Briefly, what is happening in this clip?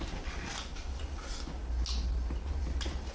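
Close-miked eating sounds.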